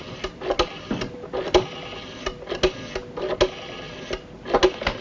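A telephone being dialled: a run of mechanical clicks and whirring through several digits, with a faint steady tone underneath.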